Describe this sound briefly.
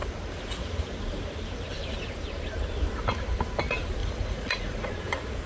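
A metal utensil clicking against a ceramic plate as a slice of cherry tart is served onto it.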